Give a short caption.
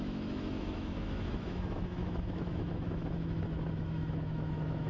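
Honda VFR800X Crossrunner's V4 engine heard from on board, its note climbing and falling again and again as the throttle is opened and closed through the bends, over a steady rush of wind and road noise.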